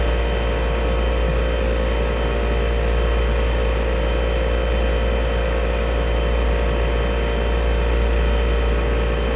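Steady low electrical hum with a faint even hiss, unchanging throughout, with no distinct sound events.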